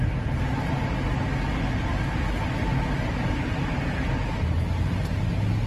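Car engine and tyre road noise heard from inside the cabin while driving through a road tunnel: a steady, loud rumble, with a deeper hum coming in near the end.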